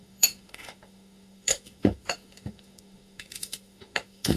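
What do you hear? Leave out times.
A knife and metal kitchen utensils click and clink against a ceramic bowl and apples as apples are peeled and cut.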